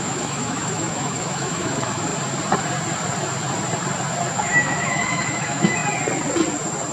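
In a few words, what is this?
ambient noise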